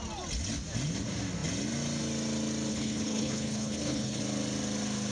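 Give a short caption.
Mud-bog truck engines revving hard at high throttle while running through a mud pit, the pitch climbing and dropping with the throttle.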